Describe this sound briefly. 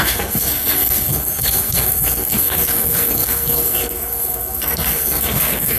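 A wire whisk stirring thick hot-process soap paste in a ceramic crock-pot insert: faint, rapid, irregular clicks and scrapes of the whisk working through the paste and against the pot.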